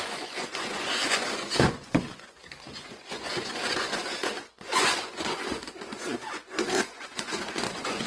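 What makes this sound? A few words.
balloon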